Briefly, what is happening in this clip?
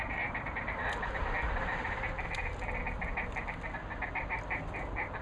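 Mallard ducks quacking in a steady chatter of short, rapid calls.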